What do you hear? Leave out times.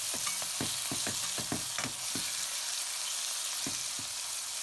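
Onions, bell peppers and mixed vegetables sizzling in hot oil in a pan, with a steady hiss. A spatula scrapes and knocks against the pan in spells of stirring.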